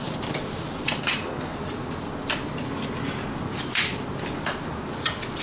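Laminated playing cards being laid down and turned over on a cloth-covered table: a scattered series of light clicks and slaps, the sharpest about three and a half seconds in.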